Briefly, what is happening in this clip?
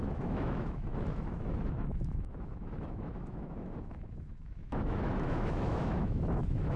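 Wind buffeting the microphone during an electric mountain bike ride.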